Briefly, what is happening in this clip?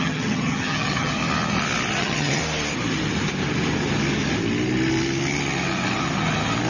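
Racing ATVs (quad bikes) revving hard on a dirt track, engine pitch climbing and dropping over and over with the throttle.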